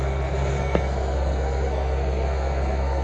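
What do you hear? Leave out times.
Bobcat S300 skid steer loader's turbo diesel engine running steadily while the machine works its bucket and drives over gravel, with two brief swells in the engine sound.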